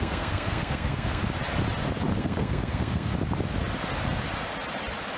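Flooded creek rushing, a steady roar of fast muddy floodwater, with wind buffeting the microphone that eases about four seconds in.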